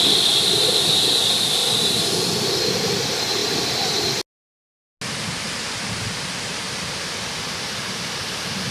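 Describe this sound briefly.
Floodwater rushing steadily over a low concrete weir on a swollen river, churning into white water below.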